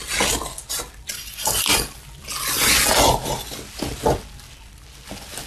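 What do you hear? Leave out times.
Plastic bubble wrap being torn open and pulled off a hardback book, crinkling and crackling in uneven snatches.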